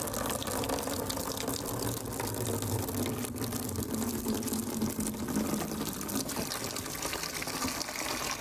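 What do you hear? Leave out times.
Water running from a tap into a plastic bucket, a steady gushing rush as the bucket fills.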